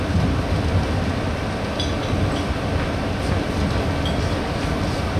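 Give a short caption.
Low, steady rumbling drone from live stage amplifiers and instruments between songs, with a few soft thumps.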